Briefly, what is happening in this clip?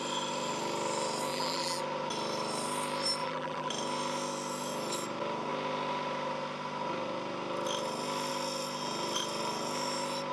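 A power tool runs steadily under load while easing the fit between the forged sickle's tang and its wooden handle.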